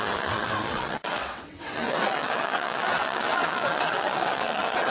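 Sitcom studio audience laughing. The laughter breaks off abruptly about a second in, then a second round of audience laughter starts about two seconds in.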